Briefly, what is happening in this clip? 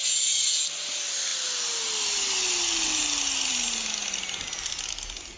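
Angle grinder's cut-off disc grinding metal.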